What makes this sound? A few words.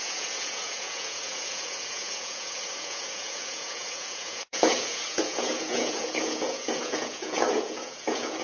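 stirring spoon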